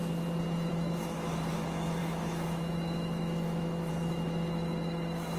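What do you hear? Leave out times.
Aircraft pushback tug's engine running steadily under load as it tows the airliner.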